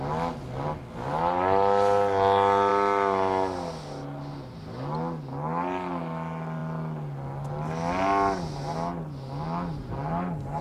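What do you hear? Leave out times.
Gasoline engine of a radio-controlled aerobatic airplane in flight, its pitch rising and falling as it manoeuvres.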